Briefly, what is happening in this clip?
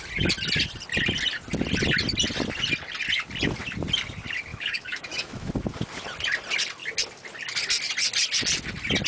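A group of budgerigars chattering and squawking with no let-up, several birds calling at once.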